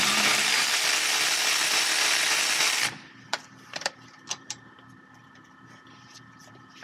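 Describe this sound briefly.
Power wrench running in three bursts.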